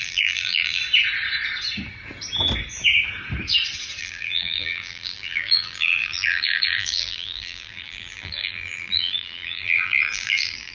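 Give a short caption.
Small songbirds chirping and trilling without a break, in quick runs of repeated high notes.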